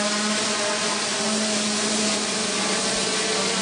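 Hubsan H501S quadcopter hovering, its four brushless motors and propellers running steadily: a held pitch over a loud, even rushing hiss.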